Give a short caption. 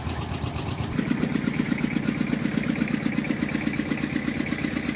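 Concrete mixer's engine running steadily with a fast, even beat.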